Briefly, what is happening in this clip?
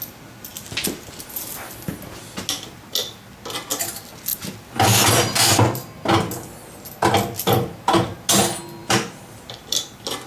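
Aristocrat Elite mechanical reel slot machine being played.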